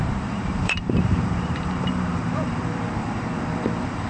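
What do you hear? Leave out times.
Baseball bat hitting pitched balls.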